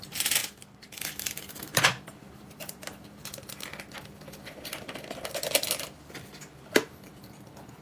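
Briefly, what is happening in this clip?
Scattered light clicks and knocks of dishes and utensils at a meal, with a few short rustles.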